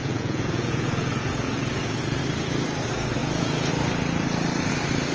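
Street traffic noise: vehicle engines running steadily at idle, a low hum under a constant wash of road noise.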